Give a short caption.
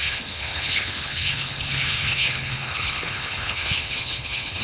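Water spraying from a garden hose onto a dog being washed, a steady hiss.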